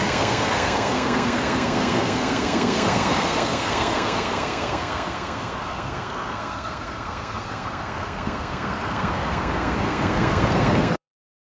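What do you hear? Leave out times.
Sanyo Electric Railway electric trains running past a station platform: wheels rumbling and clattering over the rail joints.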